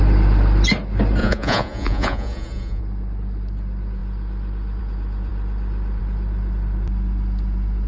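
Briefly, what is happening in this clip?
Ford F-650 box truck's engine idling steadily, a low even drone that grows slowly louder.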